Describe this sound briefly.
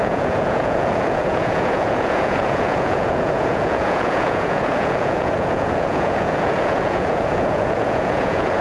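Steady in-flight noise of a Bristell NG5 light aircraft: the drone of its engine and propeller mixed with wind rushing over the microphone, holding evenly throughout.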